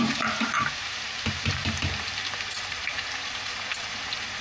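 Chopped onions sizzling in hot oil in a kadhai, just added, with a steady frying hiss. A few sharp knocks and pops stand out in the first two seconds.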